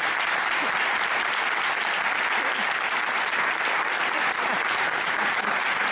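An audience clapping in a steady, dense round of applause that holds at an even level throughout.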